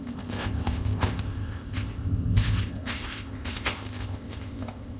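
Handling noise from the parts of a rubber-powered ornithopter toy: a thin wooden stick being pushed and turned in an orange plastic fitting, giving scattered small clicks and rustles, the loudest a little past halfway.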